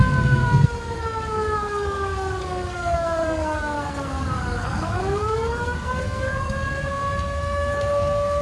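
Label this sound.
siren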